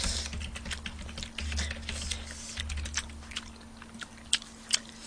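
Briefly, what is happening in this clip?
Computer keyboard being typed on in short irregular runs of clicks, over a faint low hum.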